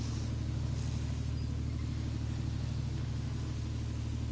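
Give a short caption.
A small fishing boat's engine running steadily with an even, low hum.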